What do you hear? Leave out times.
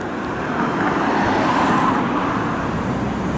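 City street traffic: a steady rush of cars and vans passing on the road.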